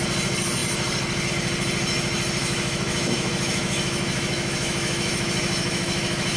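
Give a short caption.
Foton dump truck's diesel engine idling steadily.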